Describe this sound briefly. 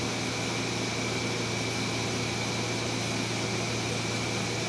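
Steady room background noise: a constant low hum with a thin high whine over an even hiss, unchanging throughout, of the kind an air conditioner or fan makes.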